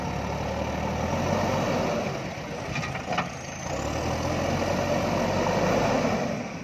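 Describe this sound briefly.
JCB backhoe loader's diesel engine working under load as it pushes soil and lifts a full front bucket, getting louder and quieter by turns and dropping off abruptly a few times.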